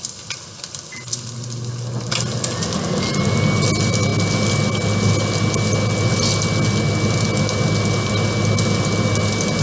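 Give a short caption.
Bacon sizzling in a nonstick frying pan, with small clicks and scrapes as a fork turns the strips.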